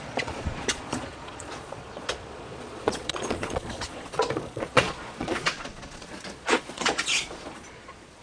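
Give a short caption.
Keys jangling and a door latch clicking as a house door is unlocked and pushed open.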